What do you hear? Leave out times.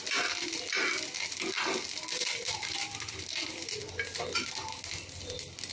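Ginger paste and spices crackling and sizzling in ghee in a steel pan.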